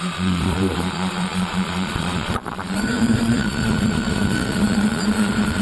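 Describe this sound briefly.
Tricopter's three 1000 kV brushless motors with 9047 propellers buzzing steadily in flight, heard from the GoPro on board.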